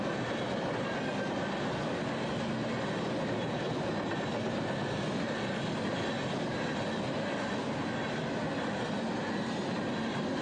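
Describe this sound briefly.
Coal train cars rolling past close by: a loud, steady rumble and rattle of steel wheels on the rails.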